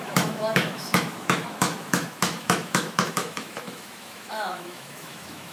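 A basketball bouncing on a concrete floor, about a dozen bounces that come quicker and fainter and stop a little past halfway.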